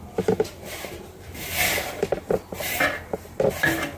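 Hands mixing a dry mixture of ground roti crumbs, semolina and sugar in a brass plate: soft grainy swishing, with a few short light clicks against the plate.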